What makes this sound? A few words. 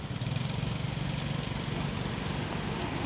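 vehicle engine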